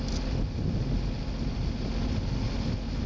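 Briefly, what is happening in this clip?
Steady low rumbling of wind buffeting the microphone, with no cannon shot in it.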